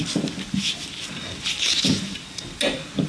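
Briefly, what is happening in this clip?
Nissan Almera N16 gear shift rod being rocked by hand in its linkage bushing at the gearbox end, giving irregular light knocks and rubs.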